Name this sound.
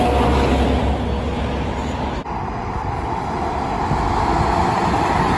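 truck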